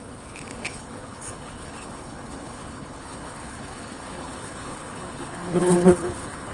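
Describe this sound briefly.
Honey bees buzzing steadily as they crowd a syrup feeder.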